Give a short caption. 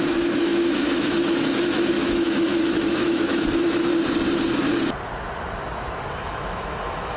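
Boeing 787's GE jet engines, first heard close by as the airliner taxis, a loud steady engine sound with a strong held tone. After an abrupt cut.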